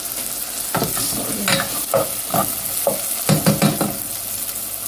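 Chopped onion, garlic and ginger sizzling in oil in a metal saucepan. A utensil stirs them, scraping and knocking against the pan several times between about one and four seconds in, with one more knock near the end.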